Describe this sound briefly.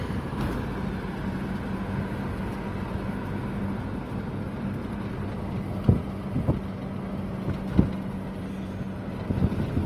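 Road noise heard from inside a moving car.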